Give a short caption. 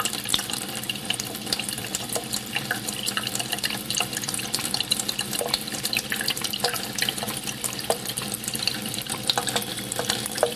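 Thin stream of water running from a sink tap into the basin, with many small irregular splashes and drips as a cat laps at the stream.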